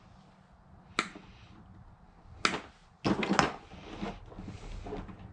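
Diagonal side cutters snipping harness wires: two sharp clicks about a second and a half apart. A louder clatter follows as the cutters are set down on the workbench among the loose wires.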